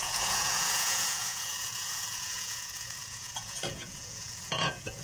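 Boiling water hissing in a steel saucepan as grated palm jaggery is tipped into it. The hiss slowly fades, and a few light knocks come near the end.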